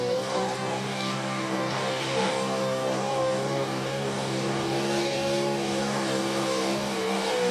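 Small-block V8 of a square-body Chevy 4x4 pulling truck running at high, nearly steady revs under full load while it pulls the sled down the track.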